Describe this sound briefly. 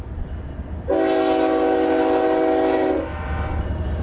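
BNSF freight train's diesel locomotives sounding a multi-note air horn in the long, long, short, long pattern, the standard signal for a grade crossing, over the low rumble of the engines. After the last blast the locomotives and freight cars roll past close by, wheels clacking steadily on the rails.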